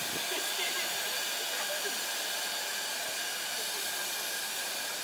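Steady hiss of steam from a showman's road locomotive standing in steam.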